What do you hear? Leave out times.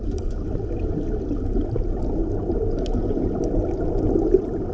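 Muffled underwater rushing and gurgling picked up by a camera in a waterproof housing as it moves through the water, over a steady low rumble with scattered faint clicks.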